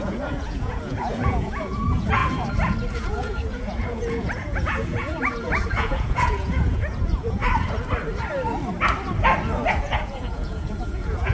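Jindo dogs barking in short, scattered barks, several in quick succession near the end, over indistinct background voices.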